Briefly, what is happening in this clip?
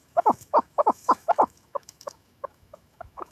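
Caged chukar partridge calling.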